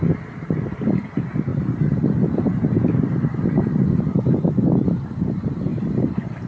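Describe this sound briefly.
Wind buffeting the microphone.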